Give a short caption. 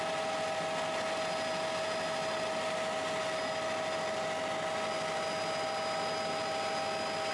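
Aircraft engine running steadily in flight: a constant loud drone with a steady whine held at an even pitch.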